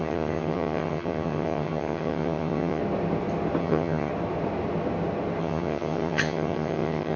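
Steady low room hum, with a couple of faint taps and one sharp click about six seconds in, as of a small object being handled.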